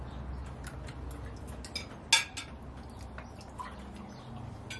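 Drink being poured into glasses at a table, with scattered light clinks and knocks of glasses and tableware; the sharpest clink comes about two seconds in.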